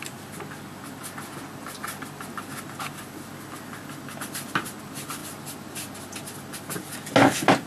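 A wide flat paintbrush scratching and dabbing faintly across watercolour paper, with many small ticks. About seven and a half seconds in there are two sharp knocks close together.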